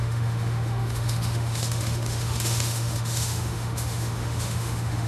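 Spiced chicken broth boiling hard in a large pot while washed rice is poured in, the grains pattering into the liquid in several short bursts from about a second in, over a steady low hum.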